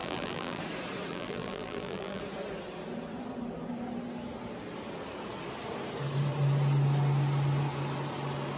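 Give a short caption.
Steady rushing air noise, typical of an electric blower keeping an inflatable sculpture inflated.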